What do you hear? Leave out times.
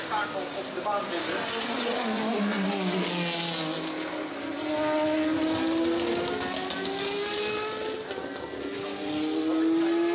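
BOSS GP single-seater race cars passing the grandstand one after another at speed, engines revving high with the pitch sweeping up and down as each car goes by.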